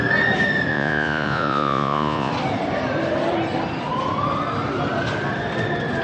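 Emergency vehicle siren wailing in a slow rise and fall, one full sweep about every five seconds, over steady crowd chatter.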